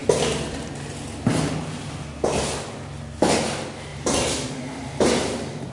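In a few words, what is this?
footsteps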